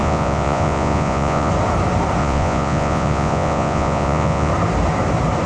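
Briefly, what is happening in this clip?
Siemens SD-160 light rail car running between stations, heard from inside the passenger cabin: steady running noise of the car and its wheels on the rails, unbroken throughout.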